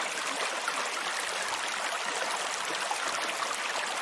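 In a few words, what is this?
pouring water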